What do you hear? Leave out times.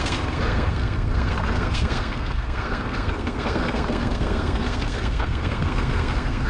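Wind buffeting the microphone of a mountain bike ridden along a dirt trail, with the bike knocking and rattling over bumps.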